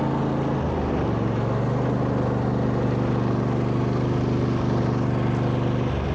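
Tractor engine running while driving, a steady engine note that drops a step about a second in and again near the end as it slows.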